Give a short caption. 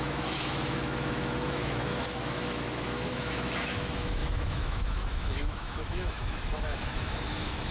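Road traffic outdoors.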